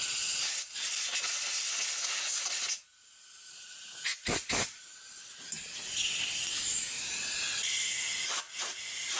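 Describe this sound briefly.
Compressed-air blow gun hissing into a motorcycle carburetor's passages to blow them out. Long steady blasts alternate with runs of short rapid trigger bursts.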